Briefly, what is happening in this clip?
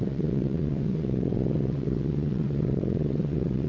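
Domestic cat purring steadily.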